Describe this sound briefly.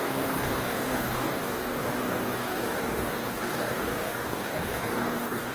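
Onboard sound of the Super Fly model aeroplane's engine and propeller, with rushing air.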